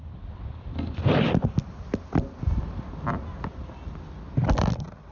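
Handling noise from the camera: a run of sharp knocks and short rubbing scrapes as it is moved and set back down on a wooden picnic table. The loudest knocks come about halfway through and again near the end.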